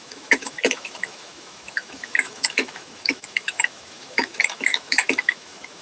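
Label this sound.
computer keyboard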